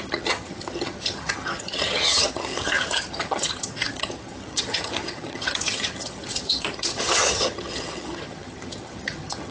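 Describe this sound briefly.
Close-miked eating of fish by hand: wet chewing and smacking with crisp crunches now and then, as an irregular run of sharp clicks and mouth noises.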